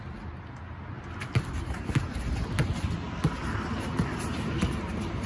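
Basketball dribbled on a concrete driveway: about six evenly spaced bounces, beginning about one and a half seconds in.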